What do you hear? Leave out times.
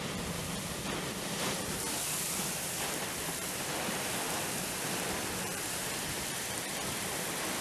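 Heavy thunderstorm rain.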